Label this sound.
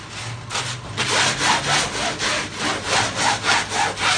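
wiping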